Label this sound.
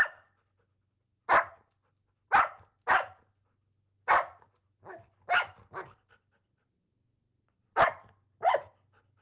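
dog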